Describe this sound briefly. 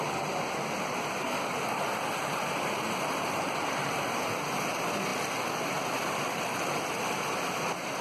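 Water pouring steadily down an indoor artificial rock waterfall, a continuous even rush of splashing water.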